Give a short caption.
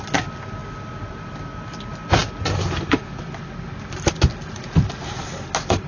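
A cardboard shipping box being unsealed by hand: packing tape tearing and peeling away.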